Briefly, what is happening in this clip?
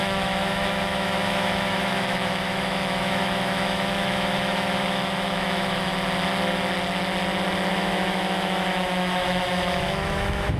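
DJI Phantom quadcopter's electric motors and propellers whining steadily in flight, heard close up from the camera mounted on the drone; several pitches drift slightly up and down over a constant low hum.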